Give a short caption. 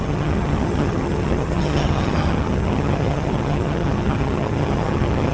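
Awam Express passenger train running on the track: a steady, loud rumble of the moving coach and its wheels, with a few faint clicks.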